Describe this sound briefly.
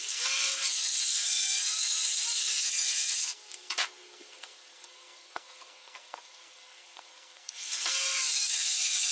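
Electric polisher spinning an orange/yellow airway buffing wheel with green cutting compound against an aluminum snowmobile tunnel, at the cutting stage of polishing. It gives a high whine with many overtones that wavers in pitch. It runs in three passes.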